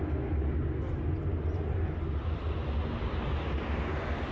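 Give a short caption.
Road traffic passing close by on a busy multi-lane road.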